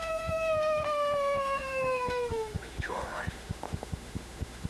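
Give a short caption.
A long drawn-out vocal call that glides slowly down in pitch.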